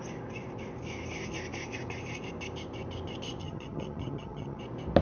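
A plastic cup-shaped container spinning and wobbling on a wooden tabletop, its rim rattling against the wood in quick, even taps several times a second, then one heavier thump a little past four and a half seconds in.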